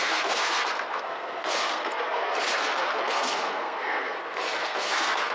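Scattered gunshots from the enemy's muskets in an audio drama, about seven shots at uneven intervals, each trailing off in an echo.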